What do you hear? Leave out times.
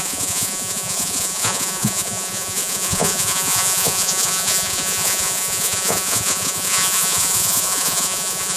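A spatula stirring a thick tomato and pepper stew of cow skin in a frying pan, with irregular knocks and scrapes against the pan over a steady sizzle from the cooking sauce.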